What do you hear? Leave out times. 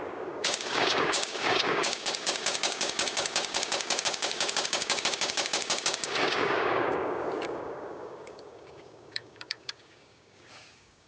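Zastava PAP AK-pattern pistol firing: about seven single shots at an uneven pace.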